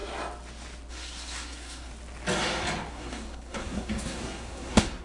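A cast iron pot handled into an oven: metal-on-metal scraping and clatter from the pot and the oven rack, with one sharp knock a little before the end.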